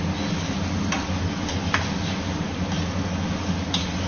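Steel spoon stirring prawns in a metal kadai, clinking against the pan about four times over a steady low hum.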